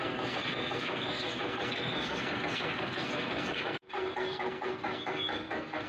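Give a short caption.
Beaten-rice (poha) mill machinery running: a stationary engine turning the line shaft, belts and pulleys, a steady mechanical clatter with a fast regular beat.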